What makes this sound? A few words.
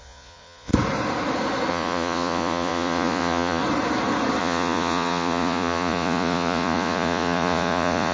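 heat torch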